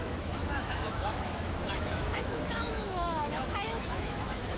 neoscenes: walking the water fountain